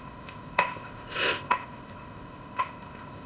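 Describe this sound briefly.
Near-quiet room with a few scattered faint clicks and ticks.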